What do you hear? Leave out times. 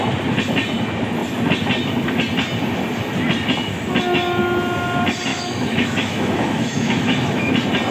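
Passenger coaches of an express train running past at speed, the wheels clattering over rail joints in a steady, repeating rhythm.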